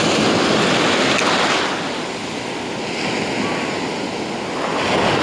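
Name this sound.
ocean waves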